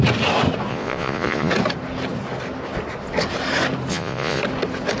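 Cardboard box being handled and opened on a tabletop: scraping and rustling of the cardboard lid with several sharp knocks, the loudest near the end.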